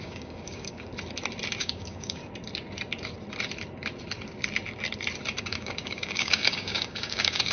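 Parchment paper crinkling as it is folded around a piece of caramel and its ends twisted. The crackling grows busier and louder in the last few seconds.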